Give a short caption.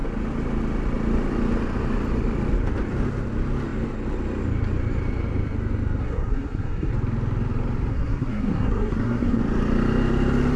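Motorcycle engine running under way, with heavy wind noise on the microphone.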